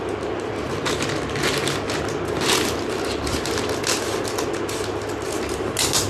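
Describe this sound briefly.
Clear plastic bag crinkling and crackling as hands open it and pull out a part, in scattered irregular bursts.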